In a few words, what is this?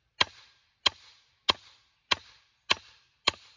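hammer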